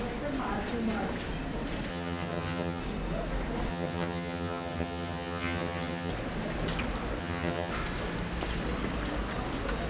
a walk through the passage between Copova and Nazorjeva ulica, hail and thunderstorm outside
(Sony PCM D50, DPA4060)
Ljubljana, Slovenia